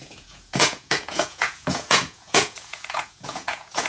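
Irregular sharp plastic clicks and knocks, about ten of them, as a LEGO train locomotive and its track controller and cable are handled. No motor is heard running: the train fails to start, which the owners put down to old, worn cables.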